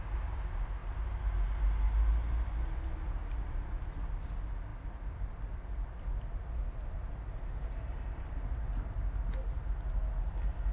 all the mornings of the ... - jul 29 2013 monday 07:20